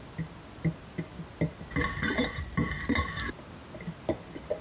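Metal fork clinking and scraping against a bowl as a child beats eggs. The taps are scattered at first and come fast and close together between about two and three and a half seconds in.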